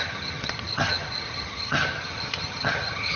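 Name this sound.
hatchet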